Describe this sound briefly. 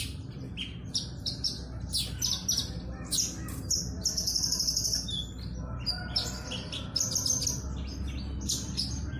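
Caged branjangan (Horsfield's bush lark) singing: a run of short high chirps and trills throughout.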